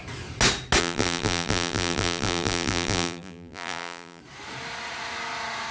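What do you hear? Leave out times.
Metal hand tools clinking and knocking against a rusty steel bicycle frame while the crank and bottom-bracket cup are worked loose.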